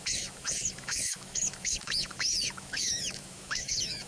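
A rapid series of short, high squeaks, about two or three a second, of the kind a person makes with the lips to imitate a small rodent and draw out a genet.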